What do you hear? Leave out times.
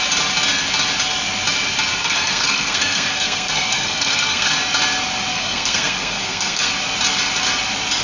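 Large flat tablets clattering steadily through a running tablet-processing machine: a rapid, continuous stream of sharp clicks and knocks over a steady machine hum.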